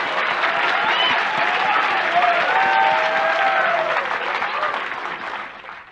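Audience applauding, with a few voices audible through the clapping; the applause dies away near the end.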